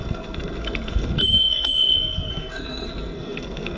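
A bicycle bell rung twice in quick succession, its high ring hanging on for over a second, then a fainter ring at a different pitch from a second bell: a warning to walkers on the path ahead. Underneath is the steady low rumble of riding.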